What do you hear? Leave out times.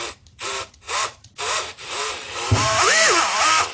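Bosch PSR 1800 LI-2 18 V cordless drill driver's motor run free in about a dozen short trigger bursts, each whirring up and back down in pitch.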